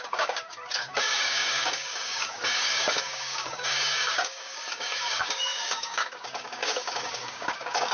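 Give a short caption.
Fast-forwarded sound of a scooter tyre being worked on a tyre-changing machine: a jumble of rapid metal clicks and clanks from tyre levers and the machine, broken by several bursts of hiss.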